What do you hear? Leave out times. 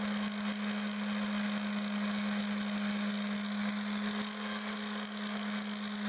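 Electric mouse detail sander running steadily while sanding a balsa-wood dragster body: a constant motor hum with a dense hiss of sandpaper on the soft wood.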